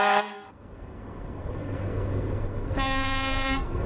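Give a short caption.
Heavy truck engine running with a low, steady rumble, punctuated by honks of a truck horn.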